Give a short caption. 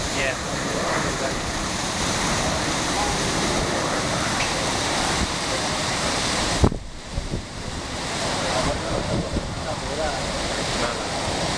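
Steady wind noise buffeting the microphone, with faint voices in the background.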